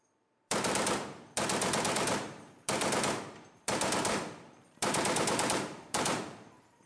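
Ship-mounted machine gun firing six short bursts of automatic fire, each under a second long and trailing off before the next.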